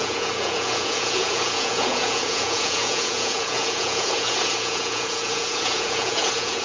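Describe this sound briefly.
High-pressure washer jet hissing and spattering against a car's underbody and wheel arches, with a steady hum underneath. It turns briefly louder a few times.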